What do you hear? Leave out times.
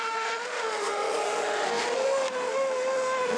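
Several kart-cross racing karts' engines running together at speed on a dirt track, with overlapping pitches rising and falling as the drivers rev and shift.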